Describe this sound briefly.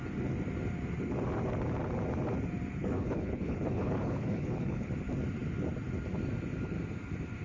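Container freight train rolling past close by: a loud, steady rumble and clatter of wagon wheels on the rails, with air from the passing train buffeting the microphone.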